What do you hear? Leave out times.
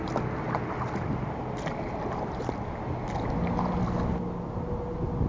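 Water splashing and lapping around a Pescador kayak's hull as it is paddled, with scattered small knocks of the paddle and gear against the hull, over a steady rushing noise.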